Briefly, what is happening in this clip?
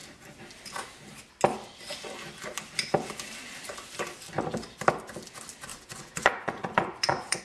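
A metal utensil stirring a thick, sticky paste of brown sugar and maple syrup in a small ceramic bowl, with irregular clinks and scrapes against the bowl's sides.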